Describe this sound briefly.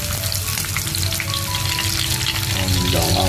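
Whole climbing perch deep-frying in a pan of hot oil, a steady crackle and sizzle. The fish are cooked through and crisp.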